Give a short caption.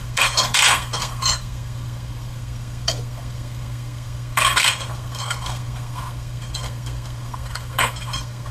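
Steel frame rods for a Prusa Mendel 3D printer clinking and knocking against each other as they are handled and picked out of a pile, in scattered clusters of sharp metallic clinks. A steady low hum runs underneath.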